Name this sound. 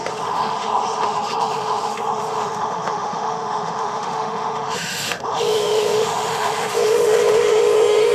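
RC truck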